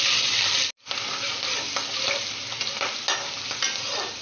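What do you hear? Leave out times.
Hot oil sizzling and crackling in a kadai as a tempering of peanuts, dal, mustard seeds, green chillies and curry leaves fries, with a metal spatula stirring and scraping against the pan. The sound breaks off abruptly several times.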